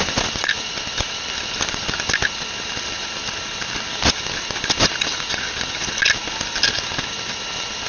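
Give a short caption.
Scattered light clicks and taps, irregularly spaced, over a faint steady hiss: picture frames being handled and pressed down onto foam board while being glued with a hot glue gun.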